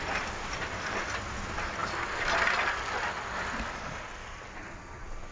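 Snow crunching and scraping in a dense crackle, over a steady low rumble of a vehicle. The crackle thins out about two-thirds of the way through.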